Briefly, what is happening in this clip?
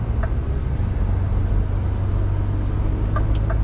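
Scania truck's diesel engine running in the cab while driving, a steady low rumble.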